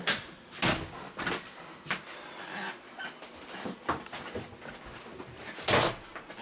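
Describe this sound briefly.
A series of knocks and clatters, as of wooden furniture doors or drawers being opened, shut and handled.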